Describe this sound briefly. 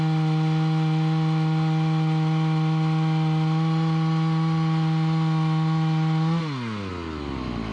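Two-stroke chainsaw running at full throttle as it cuts into a standing tree trunk.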